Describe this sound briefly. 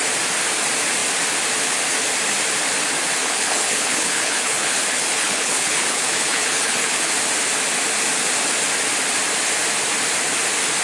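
Small waterfall pouring into a plunge pool: a steady, loud rush of falling water.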